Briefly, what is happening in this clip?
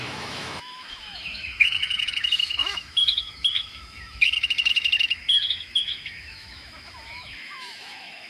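Wild birds chirping and singing.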